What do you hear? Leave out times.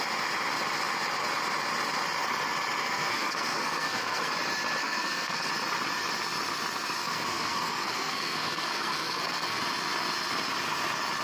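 Used-oil stove burner running with a steady roar of flame and air fed in through its side pipe.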